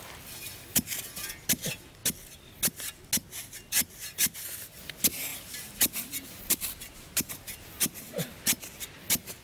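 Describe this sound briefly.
A flat wooden stick jabbed and scraped into dry sandy soil to dig a hole.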